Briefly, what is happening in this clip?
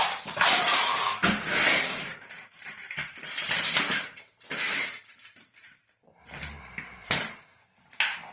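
Plastic toy engine being crushed under high-heeled sandals on a tile floor.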